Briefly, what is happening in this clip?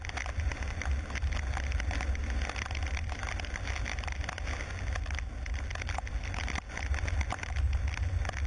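Car driving on a rain-soaked road in heavy rain: a steady hiss of tyres and rain over a low rumble, with scattered ticks of raindrops striking.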